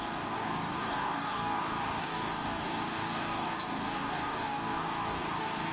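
Kawasaki 14 hp single-cylinder OHV engine of a John Deere LX176 lawn tractor running steadily with the mower deck's PTO engaged, the blades spinning. Two faint clicks, about half a second in and about three and a half seconds in.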